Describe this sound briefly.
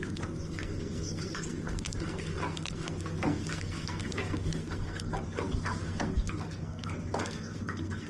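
Scattered clicks and taps of a small crappie being handled and unhooked, over a steady low hum.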